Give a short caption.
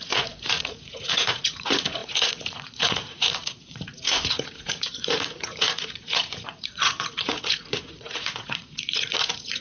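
Hard sugar-glass coating of candied mandarin orange (tanghulu) crunching and cracking as it is chewed.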